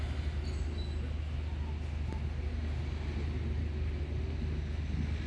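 City street background noise: a steady low rumble with no distinct events.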